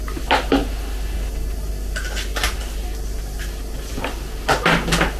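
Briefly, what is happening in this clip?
Scattered clicks and knocks from handling a USB cable and its plugs as a phone is unplugged to free the charger.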